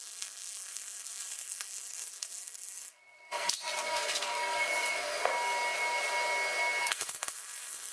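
Wire-feed (MIG) welder arc crackling and hissing as two pieces of steel angle iron are welded together. It breaks off briefly about three seconds in, then picks up again louder, with a faint steady whine underneath.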